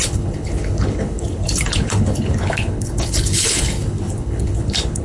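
Handfuls of soaked, wet pearl millet and sorghum grains dropped by hand into the steel drum of a tabletop wet grinder: faint, scattered wet clicks and splats.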